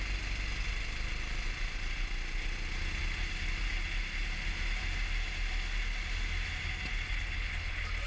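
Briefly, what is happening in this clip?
Racing kart engine running at speed, heard onboard over a steady hiss.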